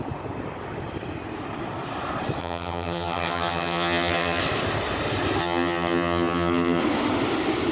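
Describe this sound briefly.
Boeing 787-8 airliner on final approach and landing, its jet engine roar swelling and easing off.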